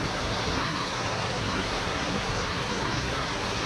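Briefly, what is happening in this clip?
Shallow stream rushing over rocks: a loud, steady rush of water.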